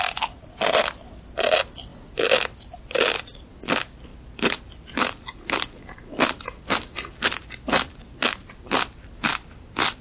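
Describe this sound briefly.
Close-miked chewing of a mouthful of flying fish roe (tobiko).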